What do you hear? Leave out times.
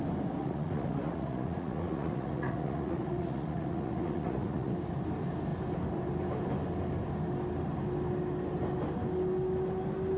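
Nankai 2300 series electric train heard from inside the passenger car while running: a steady rumble of wheels on rail, with an electric motor whine climbing slowly in pitch as the train gathers speed.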